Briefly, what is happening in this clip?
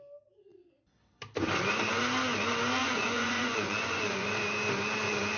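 Electric kitchen blender grinding a coarse green chutney of mint, coriander, tomato, onion and chillies with a little water, in two runs.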